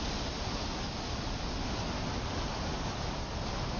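Typhoon wind and driving rain, a loud steady rush with heavy wind buffeting on the microphone.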